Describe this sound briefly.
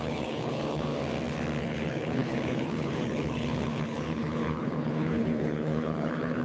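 Several racing motorcycle engines revving hard around an ice track. The pitch rises and falls as the bikes accelerate, pass and back off.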